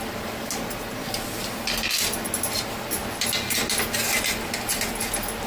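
Scattered light clicks and clinks of metal kitchen utensils being handled. One louder clink comes about two seconds in, and a run of lighter taps follows.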